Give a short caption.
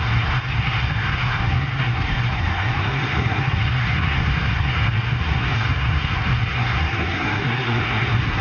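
Kawasaki Concours 14's inline-four engine running at road speed, under a steady rush of wind over the bike-mounted microphone. A few faint, short rising tones come and go.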